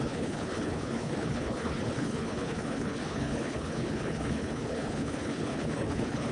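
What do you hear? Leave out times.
Heavy farm machinery running steadily.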